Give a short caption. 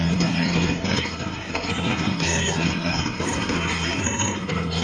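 Caterpillar D6R bulldozer's diesel engine running steadily as it tows a large rubber pipe.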